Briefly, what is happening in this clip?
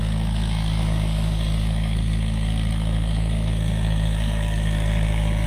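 Backhoe engine running steadily.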